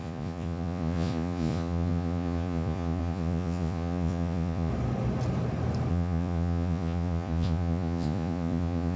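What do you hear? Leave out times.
Steady low mechanical hum, like a kitchen motor or fan running, with scattered light clicks and taps from handling food and eating from a noodle cup with a spoon.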